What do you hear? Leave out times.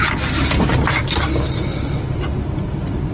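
Glossy paper pages of a large paperback book rustling as a page is turned by hand.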